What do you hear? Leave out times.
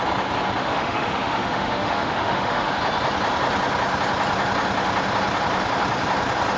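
Heavy truck-mounted crane's diesel engine running steadily under load.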